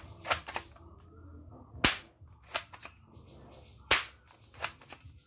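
Plastic toy gun snapping as it is worked and fired: a string of irregular, sharp plastic clicks, two of them much louder, about two-fifths and three-quarters of the way through.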